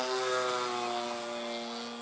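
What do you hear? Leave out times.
55cc two-stroke gas engine of a large radio-control Extra 300 running in flight.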